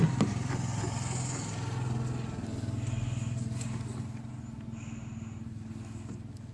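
A motor, like an engine, running steadily with a low hum. A couple of sharp knocks come about half a second in.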